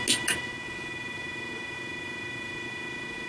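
Two quick clicks from a small tactile push-button switch on a breadboard, pressed and released to step the CPU fan's speed up, followed by near silence with a faint steady hum.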